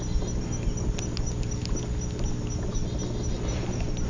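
Insects chirping in a steady, evenly pulsed high trill over a low steady hum, with a few faint clicks a little over a second in.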